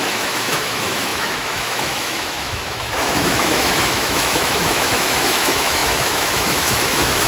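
Water splashing and churning as a swimmer kicks with fins and strokes freestyle with hand paddles close by. The splashing gets louder about two and a half seconds in and stops abruptly near the end.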